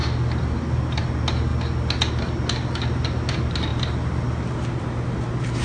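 Light, irregular clicks and taps of the GR6 transmission's line-filter housing being handled and threaded back on by hand, over a steady low hum.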